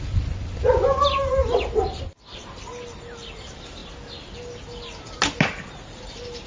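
Comanche-style short recurve bow, made from a kid's bow, shot once: the loosed string gives a sharp snap, followed a fifth of a second later by a second sharp crack.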